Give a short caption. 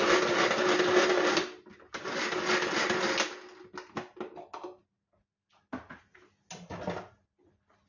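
Tupperware Turbo Chef pull-cord chopper mincing a garlic clove.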